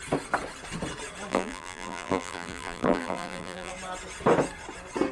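Irregular sharp knocks and clatter of kitchen utensils, about eight strikes, the loudest about three and four and a half seconds in.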